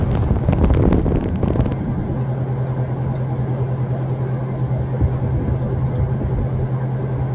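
Gas roofing torch burning with a steady low rumble, swelling to a louder rush about half a second in, while bitumen roofing felt is heated.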